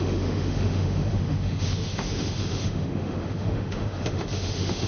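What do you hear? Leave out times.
A sportfishing boat's engine running with a steady low drone over churning wake water.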